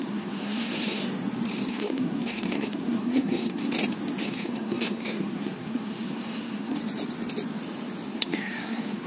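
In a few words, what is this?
pen on paper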